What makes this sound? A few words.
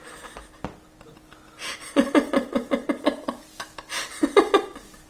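laughter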